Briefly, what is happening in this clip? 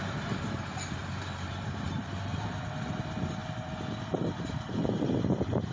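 Diesel engine of a Mahindra Novo 605 tractor running as it drives over loose soil, with a backhoe loader's engine close by.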